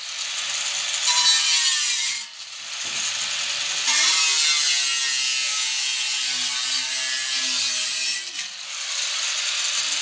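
A power tool cutting, a steady rasping noise that breaks off briefly three times.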